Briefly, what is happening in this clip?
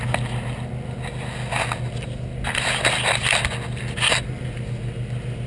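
Radio-controlled model twin-engine Cessna T-50 Bobcat in flight, its motors a steady low drone.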